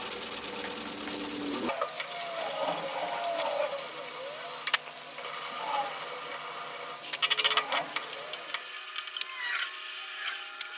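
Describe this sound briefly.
A hand rubbing over a wooden knife handle in soft, irregular strokes, with a few faint squeaks and clicks.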